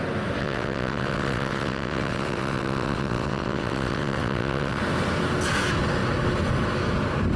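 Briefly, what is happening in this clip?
Diesel freight locomotives running as the train moves past, a steady engine rumble with a low hum that grows gradually louder.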